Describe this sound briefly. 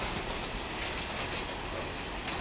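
A freight train of hopper cars rolling steadily past, the steel wheels rumbling and clattering over the rails.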